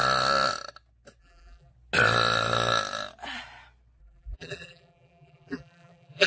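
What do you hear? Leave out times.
A woman's loud burps, one after another: about seven in all, several drawn out.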